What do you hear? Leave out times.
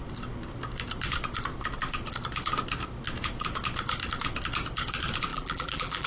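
Fast, continuous typing on an Ergodox Infinity split mechanical keyboard with vintage Cherry MX Blue switches, a dense run of sharp clicky keystrokes.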